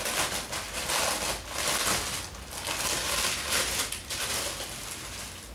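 Clear plastic packaging bag crinkling and rustling as a folded T-shirt is worked out of it by hand, in uneven rustles that fade out near the end.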